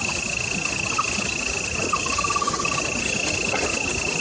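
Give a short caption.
Insect chorus.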